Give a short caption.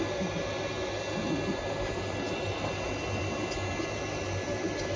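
3D printer running mid-print: cooling fans humming steadily under the whine of the stepper motors, several thin tones that come and go as the head moves.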